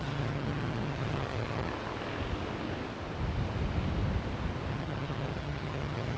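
Wind buffeting the microphone: a steady rushing hiss with an uneven low rumble.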